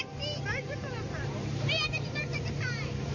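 Water taxi's motor running steadily under way, a continuous low hum.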